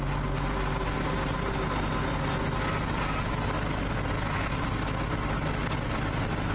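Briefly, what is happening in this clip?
Caterpillar D9 bulldozer's diesel engine running steadily and loud while towing a pull scraper.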